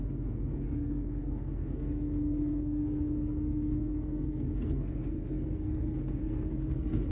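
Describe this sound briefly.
Truck cab interior while driving on the highway: steady engine and road rumble.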